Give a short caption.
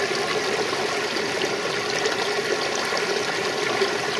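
Shallow stream trickling and burbling steadily over stones.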